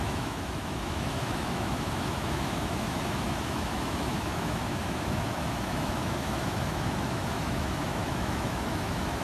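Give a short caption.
Turbulent, silt-laden floodwater rushing steadily through the open sluice gates of an irrigation canal regulator, with a continuous loud churning rush of water.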